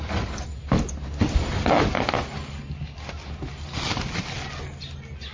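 Plastic packaging and bubble wrap rustling while the wire fan guard is pulled out of its cardboard box, with irregular knocks and clatter, the loudest about one and a half seconds in.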